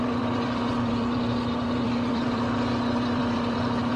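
Manual lathe running with its spindle turning, a steady machine hum carrying one strong even tone. No cutting is heard: the threading tool is only being brought up to touch off on the workpiece.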